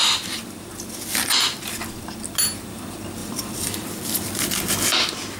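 Kitchen knife slicing an apple cucumber into wedges on a plastic cutting board: about five separate cuts, each ending in a short sharp knock of the blade on the board.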